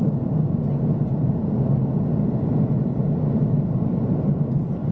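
Steady low rushing cabin noise of an Airbus A330-300 airliner in flight, engine and airflow noise heard from inside the passenger cabin while descending toward landing.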